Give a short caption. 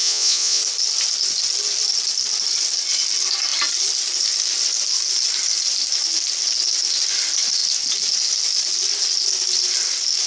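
Masala-stuffed, rice-flour-coated black pomfret (halwa) shallow-frying in hot oil on a tava.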